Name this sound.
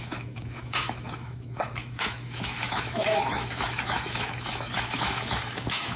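stirring spoon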